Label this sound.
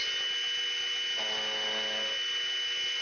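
milling machine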